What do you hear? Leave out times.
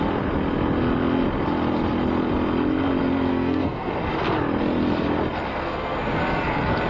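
A motor vehicle's engine running hard, its pitch stepping up and down again and again with brief drops in between.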